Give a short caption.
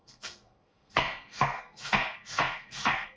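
A knife slicing through a head of cabbage.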